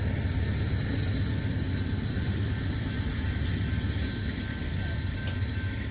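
Union Pacific freight train rumbling away after its rear diesel locomotive clears the crossing, slowly fading, while the grade-crossing bell rings on.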